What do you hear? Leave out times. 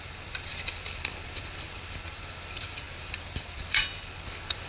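Irregular small clicks and scrapes of a thin metal tool and fingers working at the scroll-wheel spring and plastic housing of an opened wireless mouse.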